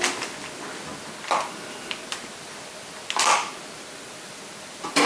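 Scattered short knocks and rustles of workbench handling, a tool and a tissue being picked up and set down, a second or two apart, with the loudest pair near the end.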